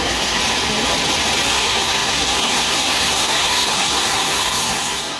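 Steady hiss of a burning firework, fading out near the end.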